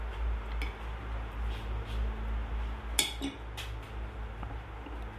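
Metal spoon clinking against a ceramic plate a few times: a pair of sharp clinks a little past the middle, another shortly after, and two more near the end, over a steady low background hum.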